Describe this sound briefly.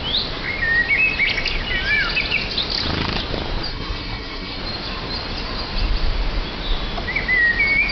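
Wild songbirds singing in several bouts of quick, high, varied chirping phrases separated by short pauses, over a faint steady hiss.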